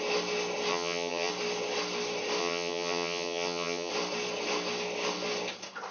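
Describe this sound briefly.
Kenmore Series 500 top-load high-efficiency washing machine running a normal wash cycle: a loud steady whirring with a hum underneath.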